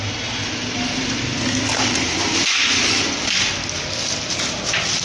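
Cardboard boxes and packaging being handled and shifted: rustling and scraping with a few sharper knocks, the loudest about two and a half seconds in.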